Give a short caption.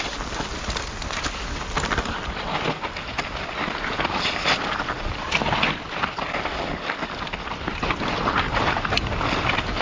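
A mountain bike riding down a dirt trail. Wind rushes over the camera microphone, and a low rumble runs under frequent knocks and rattles from the tyres and bike.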